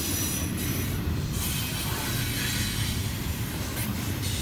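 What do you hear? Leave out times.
A long train rolling past, with a steady rumble of wheels on rails and thin high-pitched wheel squeal over it.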